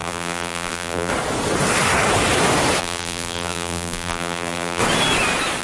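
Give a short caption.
Ocean surf.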